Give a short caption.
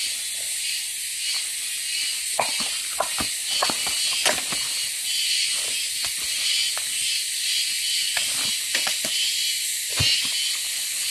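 A steady high-pitched hiss with a fast pulsing texture, with many short clicks and snaps scattered through it.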